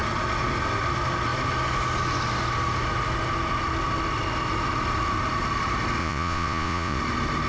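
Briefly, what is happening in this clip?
Motorcycle engine running at a steady cruise with wind and road noise, heard from a camera mounted on the bike while riding in a group of motorcycles. The sound is loud and even, with no sharp changes in revs.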